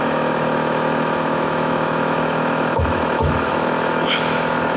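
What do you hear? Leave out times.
ASUS X543UA laptop's cooling fan running steadily at high speed, a constant whirring hum with several steady whining tones, like a jet engine. A few sharp clicks break in.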